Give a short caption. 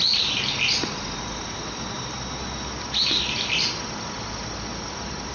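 Brown-eared bulbul calling from a perch.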